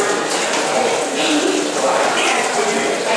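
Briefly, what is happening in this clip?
Indistinct voices, too faint to make out, over a steady hiss.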